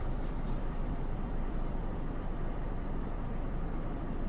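Truck's diesel engine running steadily at low revs, a continuous low rumble heard from inside the cab while the truck is being manoeuvred.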